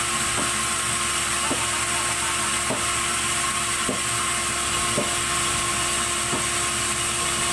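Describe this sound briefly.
Band sawmill running without cutting: a steady mechanical whine and hiss.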